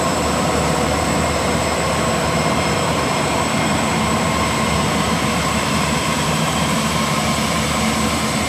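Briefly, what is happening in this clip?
A CSX freight train passing close by.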